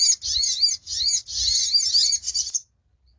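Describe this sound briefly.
Olive-backed sunbird (sogok ontong) calls played as a lure recording.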